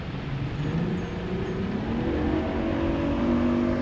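Motorboat engine running nearby; its pitch rises about two seconds in, then it holds steady and gets louder.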